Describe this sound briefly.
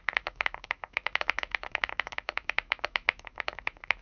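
Steady, fast typing on a Leobog Hi75 aluminium 75% mechanical keyboard with MMD Vivian linear switches: a dense, unbroken stream of short key clicks.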